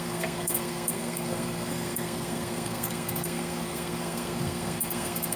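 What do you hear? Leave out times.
Metal ID tags on a dog's collar clinking in scattered light jingles as the mastiff puppy moves his head over a piece of raw fish.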